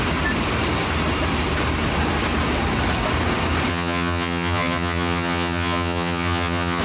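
Steady rush of air with a low, even hum from the fan of a model-airplane wind tunnel display.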